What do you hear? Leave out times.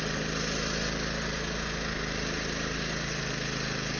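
Engine of a Toro GrandStand Multi Force stand-on machine running steadily while it plows snow.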